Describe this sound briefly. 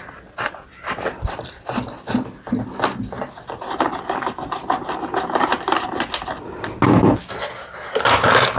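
Screwdriver working the screws of a STARQ W4 pressure washer's plastic housing as the cover is handled and pried loose: irregular scraping, clicks and plastic rattles, in short louder bursts with quieter fiddling between.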